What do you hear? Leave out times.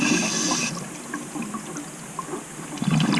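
Scuba diver breathing through a regulator underwater.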